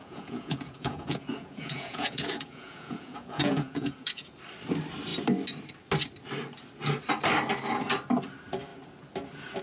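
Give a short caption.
Wrench clicking and scraping on the nut of a braided stainless faucet supply hose at a plastic push-fit fitting as it is unscrewed, with irregular knocks and rattles of the tool and plumbing.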